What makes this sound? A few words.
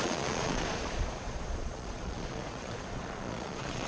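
waves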